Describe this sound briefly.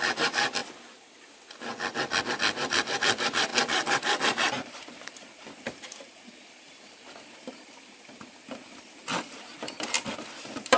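Hand saw cutting wood in quick, even back-and-forth strokes.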